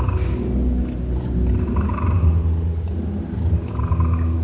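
Domestic cats purring in a steady low rumble, with three short meows about two seconds apart.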